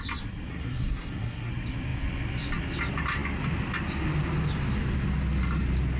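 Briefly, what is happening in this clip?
Small birds chirping over and over above a low steady rumble, with a few sharp metallic clicks of a wrench on a bolt under the truck's chassis.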